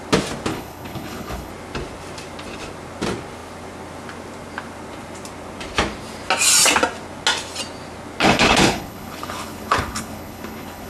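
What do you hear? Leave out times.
Kitchen knife cutting napa cabbage on a small wooden cutting board: irregular knocks of the blade on the board with the crisp rustle of leaves.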